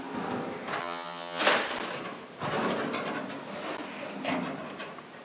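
Deep bottom drawer of a Husky ball-bearing tool cabinet sliding on its slide rails, with a sharp knock just over a second in, the loudest sound, and a smaller knock near the end as the drawer reaches its stops.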